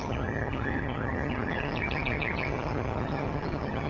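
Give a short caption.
Birds chirping: repeated short calls that sweep upward in pitch.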